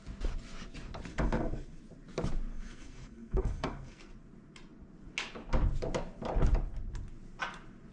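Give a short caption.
A series of dull thuds and knocks, about half a dozen, coming at uneven intervals.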